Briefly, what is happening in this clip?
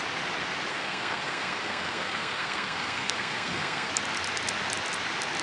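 Spicy fish roe stew boiling in a pan on a portable gas stove: a steady bubbling hiss.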